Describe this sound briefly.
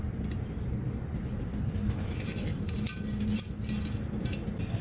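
Dry, stony sand-cement crumbles crushed and rubbed between bare hands: a dense, continuous gritty crunching and crackling as grains and dust spill onto the floor and into an unglazed clay pot.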